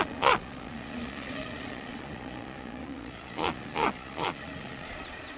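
Adult snowy owl calling: two short calls falling in pitch near the start, then three more about three and a half seconds in.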